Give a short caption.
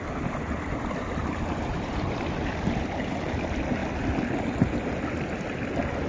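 Small shallow stream running over leaves and mud.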